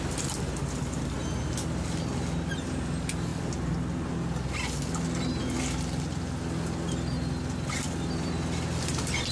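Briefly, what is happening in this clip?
Inshore fishing boat's engine and net hauler running steadily as a gill net is hauled aboard, with scattered clicks and knocks from the net and gear.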